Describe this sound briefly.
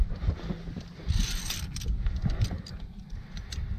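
Via ferrata climbing gear clinking and scraping as a climber moves along the route.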